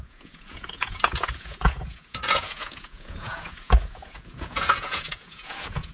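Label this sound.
shovel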